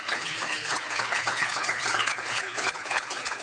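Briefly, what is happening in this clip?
Audience applauding steadily with dense clapping, mixed with some voices.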